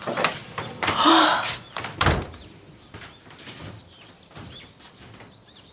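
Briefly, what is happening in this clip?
A door being handled.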